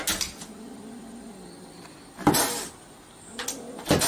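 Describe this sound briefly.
A cat's low, faint yowling, broken by several short, harsh noisy bursts.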